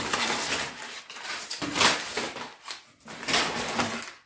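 Crumpled brown kraft paper packing filler crinkling and rustling in uneven bursts as it is pulled out of a cardboard box by hand.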